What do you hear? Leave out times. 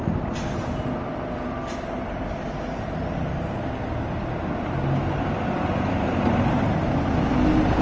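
Heavy diesel vehicle engine running.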